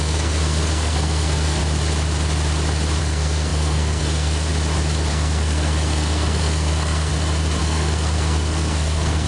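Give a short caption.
Tohatsu 20 hp four-stroke outboard, a two-cylinder, running steadily with the boat under way at speed: a constant low drone over the rush of water from the wake.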